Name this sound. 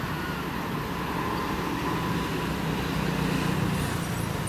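ambience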